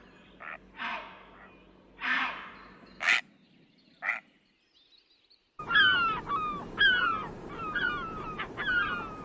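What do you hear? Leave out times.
Waterbirds calling in turn.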